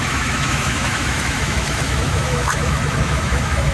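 Pickup truck engine idling, a steady low hum, with a single sharp click about two and a half seconds in.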